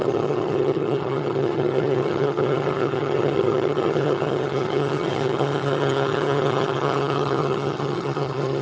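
Long model freight train running past close by on the layout: a steady rumble of its wagons' metal wheels rolling over the rails, easing slightly near the end.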